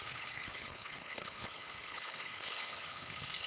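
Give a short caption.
Bench grinder running with the steel blade of a bolo knife held against its wheel: a steady high grinding whine with scraping.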